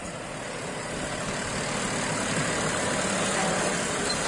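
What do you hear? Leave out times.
John Deere 5405 tractor's CRDi diesel engine running under load as it pulls a 16-disc harrow, with the rushing, scraping noise of the discs cutting dry soil.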